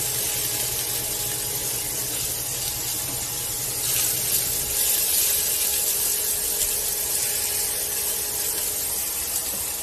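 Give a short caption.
Vegetables stir-frying in a nonstick pan.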